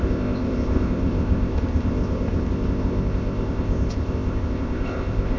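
Bizon combine harvester's diesel engine running steadily while the machine drives along a road, heard from the driver's seat, with a constant hum over a low rumble.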